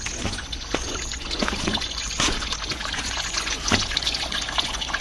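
Natural spring water trickling and pouring steadily, with scattered light clicks and knocks.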